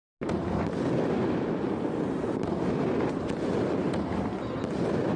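Fireworks going off: a sudden start about half a second in, then a continuous dense crackle with sharp pops scattered through it.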